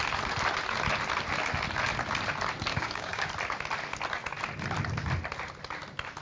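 Audience applauding with many hands, fading out near the end.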